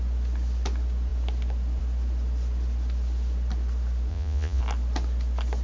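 Stylus tapping and scratching on a graphics tablet while drawing: a handful of light, scattered clicks over a steady low electrical hum.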